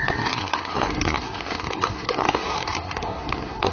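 Fireworks going off: an irregular string of sharp bangs from aerial shells bursting, about four a second, over a steady crackle, with a brief whistle at the very start.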